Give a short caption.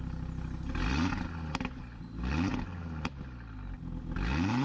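Audi RS3's turbocharged five-cylinder engine, stationary, revved repeatedly through an upgraded sports exhaust, each blip rising sharply and falling back to idle.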